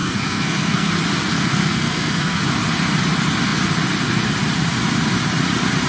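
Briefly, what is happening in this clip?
Steady low drone of an engine running, with faint slowly wavering low tones under a constant high hiss.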